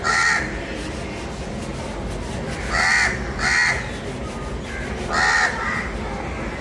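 A bird calling outdoors: four short, harsh calls, one just after the start, a pair about three seconds in, and one more about five and a half seconds in.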